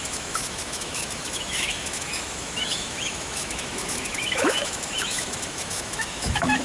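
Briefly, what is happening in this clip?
A spinning reel being wound in while a hooked fish is played, giving many small, quick clicks. Short bird chirps are heard now and then.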